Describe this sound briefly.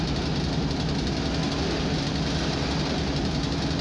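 Interior sound of a ČSD M262.1 diesel railcar running at speed: a steady engine drone mixed with wheel and rail noise, heard inside the passenger compartment.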